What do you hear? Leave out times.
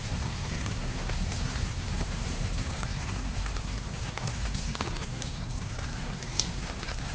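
Steady patter of rain with scattered sharper drops, over a constant low rumble.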